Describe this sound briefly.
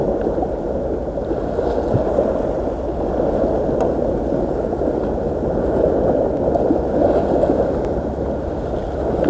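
Small sea waves washing and breaking against a rocky shore, a steady rushing and gurgling of water that swells and eases a little.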